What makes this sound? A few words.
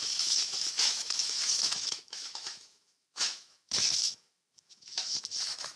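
banknotes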